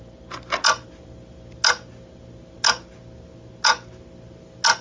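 Clock ticking: a sharp tick about once a second, with a quick run of three ticks about half a second in.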